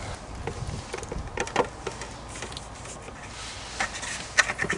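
A few scattered light clicks and knocks from handling the plastic roof flashing and asphalt shingles around a vent pipe, the sharpest about two seconds in and a small cluster near the end, over a low steady rumble.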